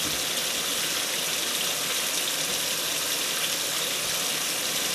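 Kitchen tap running steadily into the sink, an even rushing hiss.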